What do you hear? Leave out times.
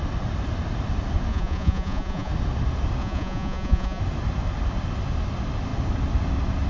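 Steady rush of river water pouring over a low dam, with a fluttering low rumble of wind on the microphone.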